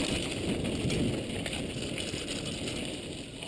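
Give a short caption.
Mountain-bike ride noise picked up by a chest-mounted GoPro: wind buffeting the camera and tyres rumbling and rattling over a dirt trail.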